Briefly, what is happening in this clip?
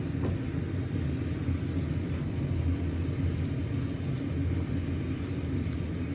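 A steady low rumble, with faint scattered clicks and scrapes from a wooden spatula tossing spaghetti in a nonstick frying pan.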